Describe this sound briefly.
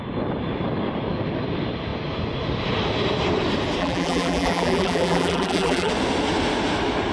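Jet noise from the four engines of a Boeing 747-8 on landing approach, passing low overhead.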